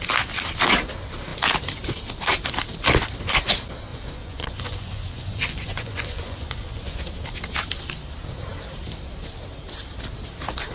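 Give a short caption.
Glossy slime being squeezed and stretched by hand, giving sharp sticky clicks and pops.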